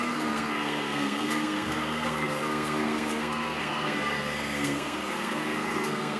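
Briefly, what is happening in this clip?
Sanitaire SC899 direct-air commercial upright vacuum running while pushed back and forth over carpet.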